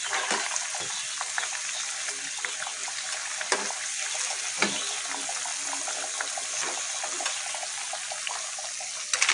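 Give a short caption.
Ragi-battered banana fritters deep-frying in hot oil with a steady sizzle. A few sharp knocks of a metal slotted spatula against the pan.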